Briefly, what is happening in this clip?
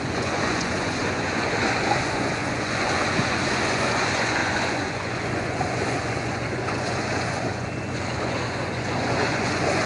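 Wind on the microphone and waves on open water, a steady rushing wash.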